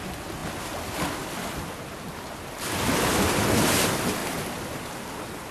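Ocean waves washing, a steady rush of surf that swells louder about three seconds in and then eases.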